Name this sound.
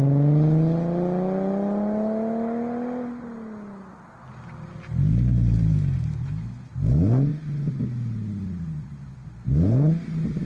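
car exhaust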